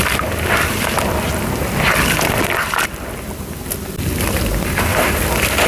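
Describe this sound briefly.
Hands crumbling dry sand-and-clay clumps into water in a plastic basin: a steady run of splashing and sloshing, thick with small crackles from the chunks breaking apart.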